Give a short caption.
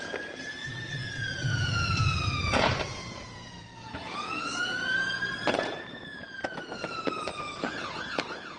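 Fireworks going off in sharp bangs.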